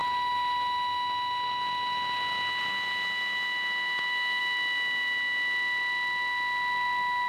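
Shortwave test-transmission test tone, announced at −9 dBFS: several steady pure tones sounding together without a break, received over shortwave radio with a hiss of band noise behind them.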